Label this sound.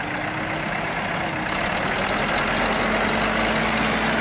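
backhoe loader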